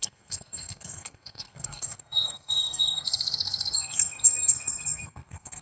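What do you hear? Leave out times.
Small songbirds chirping and calling in short high notes.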